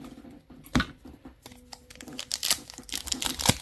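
Crinkling plastic trading-card packaging being handled and torn open, with one sharp tap about a second in and the crackling growing denser in the second half.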